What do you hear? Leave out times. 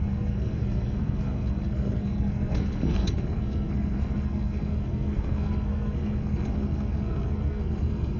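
Engine and road noise heard from inside a moving vehicle's cabin.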